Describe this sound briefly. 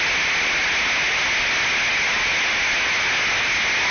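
Water pouring over a check dam: a loud, steady rushing with no break.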